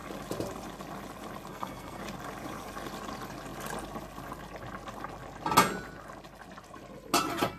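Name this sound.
simmering pot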